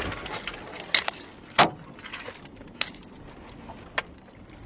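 Car crash ahead, picked up by a dash cam inside a moving car: a burst of noise as a car goes off the road, then a few sharp knocks, the loudest about two seconds in.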